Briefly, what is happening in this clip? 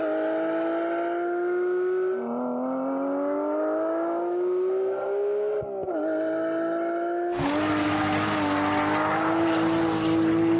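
Porsche 911 GT3's naturally aspirated flat-six engine at high revs.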